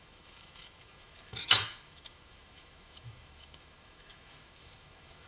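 Scissors trimming a loose piece off the edge of a small craft tile: one sharp snip about one and a half seconds in, with a few faint clicks and rustles around it.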